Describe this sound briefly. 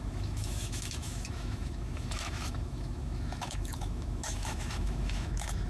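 Someone chewing a mouthful of taco.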